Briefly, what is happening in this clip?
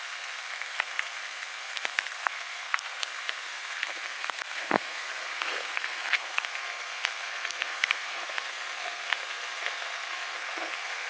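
Steady rain falling on grass and ground, a soft hiss full of small drop ticks.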